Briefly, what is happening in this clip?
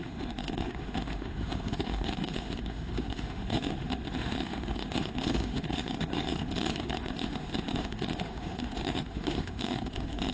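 Mountain bike rolling over a rocky singletrack: steady wind rumble with a constant clatter and rattle of tyres on stones and the bike over the rough surface.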